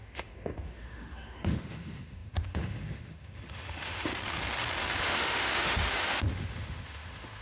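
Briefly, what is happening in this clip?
Aerial fireworks shells bursting overhead.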